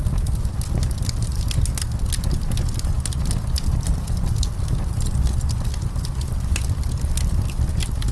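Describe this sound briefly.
A fire burning, with a steady low rumble under frequent sharp crackles and pops.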